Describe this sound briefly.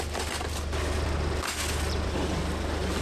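Restaurant kitchen work.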